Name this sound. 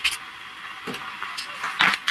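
forge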